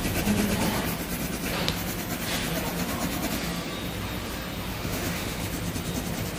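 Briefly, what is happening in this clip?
Coloured pencil being rubbed across paper in quick back-and-forth strokes while colouring in a drawing.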